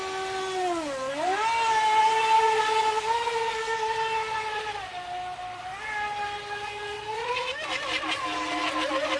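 Feilun FT011 RC speedboat's brushless motor whining at speed. The pitch dips and climbs back about a second in, drops a step a little past halfway, and rises again with a warble near the end as the throttle changes.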